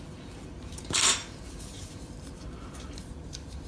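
A small metal cutting blade set down on a hard tabletop about a second in: one sharp clink that rings briefly, followed by faint ticks of the leather strap being handled.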